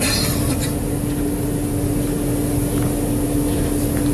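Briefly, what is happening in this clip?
Johnston mechanical street sweeper at work: its machinery runs with a steady drone, a low rumble and a constant hum, heard from inside the cab.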